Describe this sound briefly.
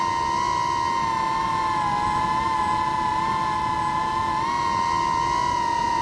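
DJI FPV drone's motors and propellers whining at a steady high pitch in flight, the tone wavering slightly up and down.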